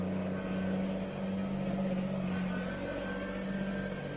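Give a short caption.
Kubota BX compact tractor's three-cylinder diesel engine running at a steady speed as the tractor drives along, a constant, even drone.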